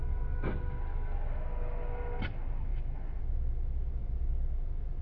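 A vehicle crash heard from inside a car: two sharp bangs almost two seconds apart over a steady low engine and road rumble, with a steady high tone sounding between the bangs.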